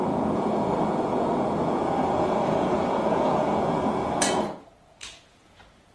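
A forge running with a steady roar, shut off with a sharp click about four seconds in so that the roar dies away almost at once, followed by another click and a faint tick.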